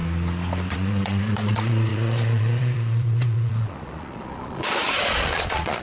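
A car engine running nearby, its pitch slowly rising, with scattered sharp clacks over it; the hum cuts off abruptly about four seconds in. Near the end comes a loud crash followed by a quick run of clatters, a skateboard hitting the concrete.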